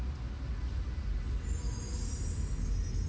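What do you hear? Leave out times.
Berlin U-Bahn train rumbling deep and growing steadily louder.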